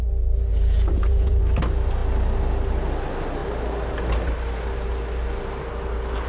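Car heard from inside the cabin with the engine running: a steady low rumble and hum, with a few sharp clicks, the loudest a little over one and a half seconds in.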